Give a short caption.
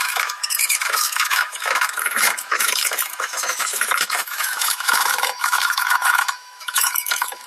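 Fast-forwarded sound of roof truss framing on a wooden shed.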